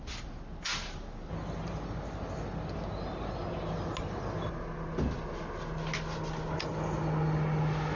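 A low steady hum that grows louder in the second half, with a few sharp clicks or knocks, the loudest about a second in.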